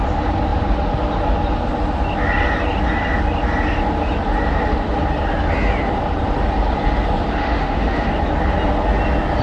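WAP-5 electric locomotive approaching with its train: a steady hum with a few level tones in it. Birds chirp several times.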